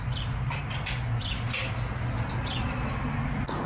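Outdoor background: a steady low hum with scattered short, faint chirps and clicks.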